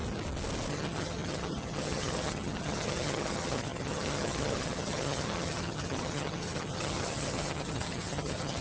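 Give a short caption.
Light helicopter landing, its rotor and turbine engine running loud and steady as it descends and settles onto its skids on grass, with rotor downwash buffeting the microphone.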